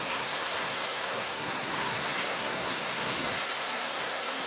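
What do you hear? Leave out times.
Steady rush of a waterfall.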